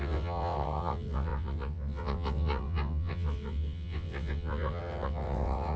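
Bantam chickens clucking in a rapid run of short notes, with two longer hoarse stretches, one about half a second in and one about four and a half seconds in, over a steady low hum.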